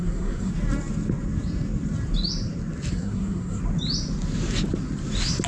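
Creekside wildlife chirping: short, high calls that rise in pitch, about four of them spread over a few seconds, over a faint steady background, with a couple of light clicks.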